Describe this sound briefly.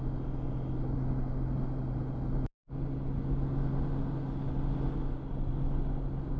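Honda Gold Wing motorcycle riding at a steady speed: an even engine hum under road and wind noise.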